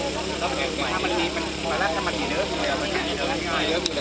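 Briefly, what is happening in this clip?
An engine running steadily with a constant low hum, under indistinct talk from several people.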